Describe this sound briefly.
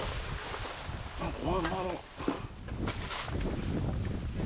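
Plastic rubbish bags and packaging crinkling and rustling as a gloved hand rummages through a dumpster, over a low rumble of wind on the microphone.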